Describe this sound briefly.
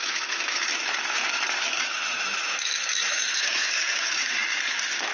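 Dozens of small plastic balls rattling and clattering through a Kumon Kumikumi Slope plastic marble run, swirling round its funnel bowls and dropping down the tubes in a dense, continuous clatter.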